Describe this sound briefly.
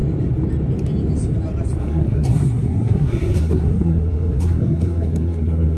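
Steady low engine drone and road noise heard from inside a moving vehicle.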